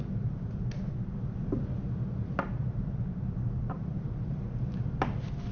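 Small lab items handled on a benchtop: about five light clicks and taps of a metal micro spatula and plastic sample containers, the sharpest near the end, over a steady low room hum.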